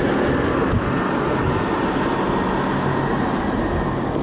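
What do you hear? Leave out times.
Helicopter flying close overhead, its rotor beating loudly with a deep, throbbing low end.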